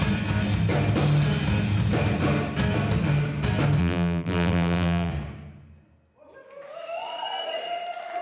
John Makay playing in Improbable concert Place Lorette / Marseille
concert by the duo guitar/drum John Makay _ organised by Limprobable in my working place.